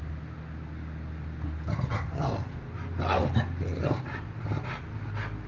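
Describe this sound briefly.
Chow chow making runs of short huffing and grumbling sounds with panting, over a steady low hum.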